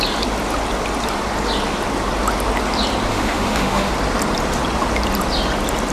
At this point, beneath the road there is a stream flowing during the wet season. Stressed cars and busy people passing by over, only rats & birds take the time to rest on the peaceful chants of the water going down to the sea.